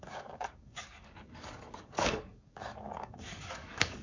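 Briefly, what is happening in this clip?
Paper pages of a spiral-bound sketchbook being handled and turned.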